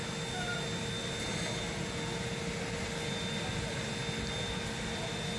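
Freight train of grain hopper wagons behind electric locomotive 6193-160: a steady low rumble with two thin steady tones above it, one mid-pitched and one high.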